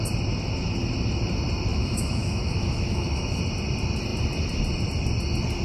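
Steady chorus of night insects calling, several even high-pitched tones, over a low steady rumble, with a few faint ticks.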